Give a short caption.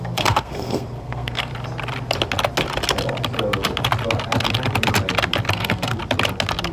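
Fast typing on a computer keyboard, close up: a rapid, uneven run of key clicks with a few short pauses.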